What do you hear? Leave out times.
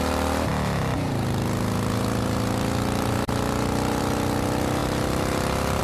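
Car engine running and revving, its pitch rising and falling several times between steadier stretches.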